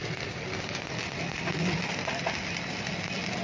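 Stick arc welding on a refrigerator compressor's steel shell: the arc crackles and sizzles steadily, with many small sharp pops, as the shell seam is welded back shut after repair.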